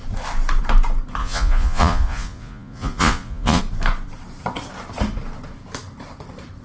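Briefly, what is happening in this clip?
A cardboard box of a graded card being opened and the card in its hard plastic slab lifted out of the foam and set down.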